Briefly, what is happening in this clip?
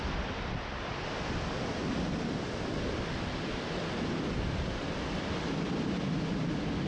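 Ocean surf breaking on the beach, mixed with wind buffeting the microphone.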